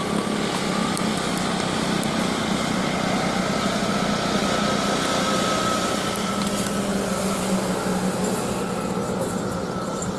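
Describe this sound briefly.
Road traffic engines, mainly goods trucks, running steadily as they pass.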